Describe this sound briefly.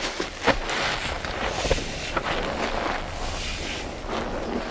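Wet sponges loaded with a powder paste being squeezed by hand: a wet, hissing noise that swells and fades with each squeeze.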